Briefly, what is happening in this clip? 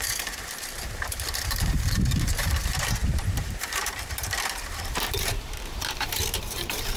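Split-bamboo strips and thin bamboo strands clicking and rustling as they are woven by hand into the crown of a bamboo hat. It is a dense, uneven run of small sharp ticks and scrapes, with now and then a dull low thump.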